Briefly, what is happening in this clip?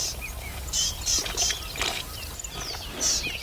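Outdoor ambience: birds chirping.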